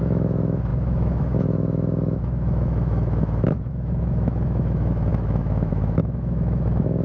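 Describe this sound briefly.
Yamaha XSR700's 689 cc parallel-twin running through an Akrapovic carbon full exhaust with the dB killer removed, cruising at highway speed. The exhaust note holds steady and sags slowly.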